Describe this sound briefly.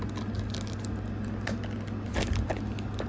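Plastic shrink wrap on a DVD case crinkling and tearing as it is unwrapped by hand.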